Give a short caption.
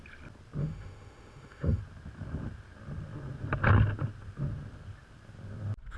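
Water sloshing against a sea kayak's hull with a steady low rumble, broken by several sharp knocks.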